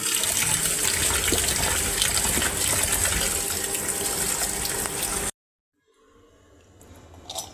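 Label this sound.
water tap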